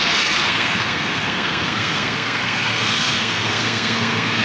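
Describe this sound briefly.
Narrow-gauge steam locomotive working a train: a run of exhaust chuffs over a steady hiss of steam.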